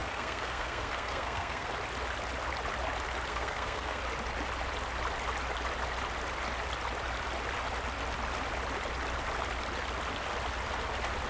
Rohrbruchpark, Berlin - river Wuhle flow
river Wuhle, walking upstream
(SD702, SL502 ORTF)
Berlin, Germany, 9 March 2018